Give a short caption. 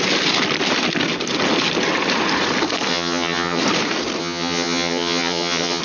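Mountain-bike tyres crunching and rattling over loose scree and stones on a fast descent, with the bike's frame and parts clattering.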